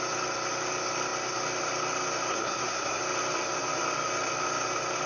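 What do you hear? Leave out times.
Vertical milling machine running, its cutter taking a pass across a rough cast iron angle plate casting as the table feeds it along.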